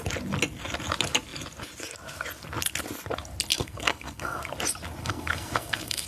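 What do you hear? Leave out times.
Close-miked eating of a crispy, sauce-coated fried piece: biting and chewing with many sharp, irregular crunches.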